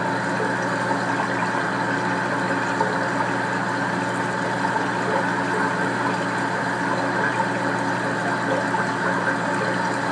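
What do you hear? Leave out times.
Steady rush of water and pump hum from a reef aquarium's circulation and filtration.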